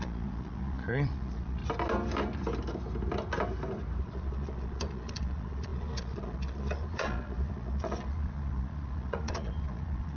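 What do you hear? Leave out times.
Scattered small clicks, taps and scrapes of a screwdriver and hands working the terminal screws and wiring of a pool pump timer, with a few sharper metallic clicks standing out, over a steady low background hum.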